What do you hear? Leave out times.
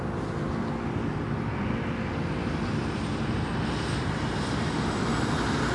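Steady highway traffic, many vehicles running together.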